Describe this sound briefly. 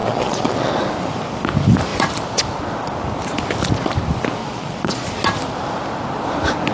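A tennis ball being struck by a racket and bouncing on a hard court during backhand drop shots.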